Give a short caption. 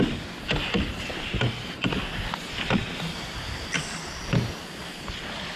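Classic cross-country skiing on thin, crusty snow.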